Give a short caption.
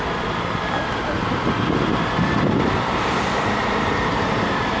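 DAF XF heavy recovery truck's diesel engine running as the truck reverses slowly past at close range, growing louder as it comes alongside.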